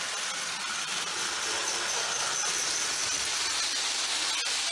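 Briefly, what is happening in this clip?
A 1935 Lionel Red Comet 'Commodore Vanderbilt' tinplate toy locomotive running on tinplate three-rail track: its electric motor and gears whir and its wheels rattle over the rails in a steady, growing run.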